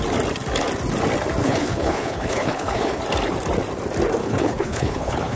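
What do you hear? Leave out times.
Wind buffeting the microphone, a steady low rumble with short clicks scattered through it from the camera being handled.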